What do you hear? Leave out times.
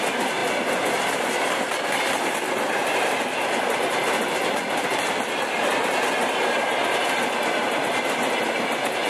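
Freight train's open-top gondola wagons rolling past at close range: a steady rumble and rattle of steel wheels on the rails, with a repeated clickety-clack.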